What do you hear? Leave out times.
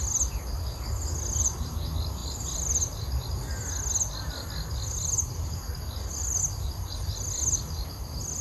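Insects chirping.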